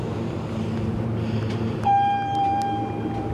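Elevator chime ringing once, a single bell-like ding about one and a half seconds in that fades over a second and a half, over a low steady hum.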